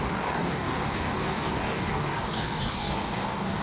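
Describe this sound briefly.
Go-kart running at racing speed, a loud continuous motor note whose pitch slowly rises and falls several times as it speeds up and slows.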